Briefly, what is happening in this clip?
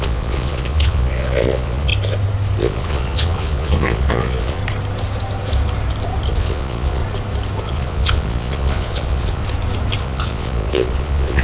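Close-up chewing and biting of instant noodles with bok choy and chilies, with small wet crunches and short clicks of the spoon and fork against the plastic bowl, over a steady low hum.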